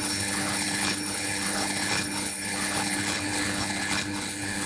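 Steady electrical buzzing hum, like a neon tube, with a faint crackle about once a second.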